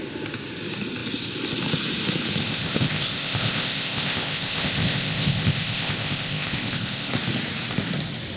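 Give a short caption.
N-gauge Micro Ace Keio 9000 series model train running on the track.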